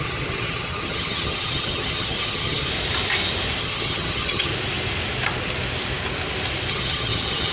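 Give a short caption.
Light metallic clicks and clinks of hand and tool work on an automatic transmission's exposed valve body, in irregular clusters over a steady hiss.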